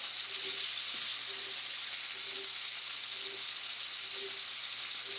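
Venison medallions searing in hot oil in a frying pan: a steady, even sizzle.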